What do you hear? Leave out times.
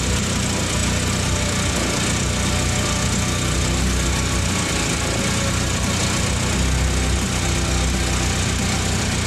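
Freshly rebuilt Opel C16SE 1.6-litre eight-valve four-cylinder engine idling steadily just after its first start.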